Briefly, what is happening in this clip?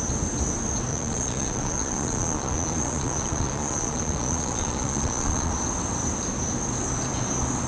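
Steady chorus of insects trilling at two high pitches, with a low steady hum beneath and a few faint short knocks.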